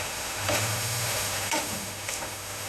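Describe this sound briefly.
A metal spoon stirring cabbage and sliced sausage in a frying pan.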